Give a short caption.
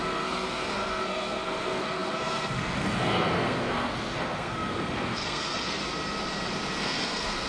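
Airliner jet engines running: a steady rushing noise with a constant whine.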